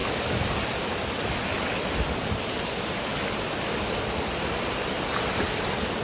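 Steady rush of river water around people wading in the current, with low wind buffeting on the phone microphone.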